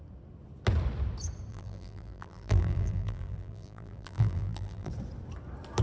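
Table tennis rally in a large hall: sharp smacks of the ball off the bats and table, four loud ones about a second and a half to two seconds apart starting about half a second in, each echoing, with lighter clicks and a shoe squeak on the court floor between them. Voices rise near the end.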